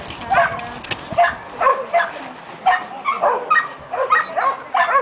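A dog barking over and over in short, high barks, about two to three a second.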